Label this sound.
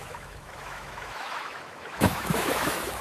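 water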